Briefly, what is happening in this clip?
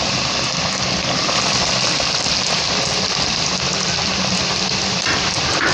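Breaded chicken nuggets deep-frying in hot oil: a steady sizzle with fine crackling.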